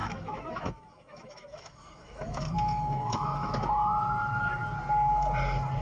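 Fire truck siren sounding from behind, starting a couple of seconds in: a steady tone joined by a wail that rises, holds and then falls, over a low engine rumble.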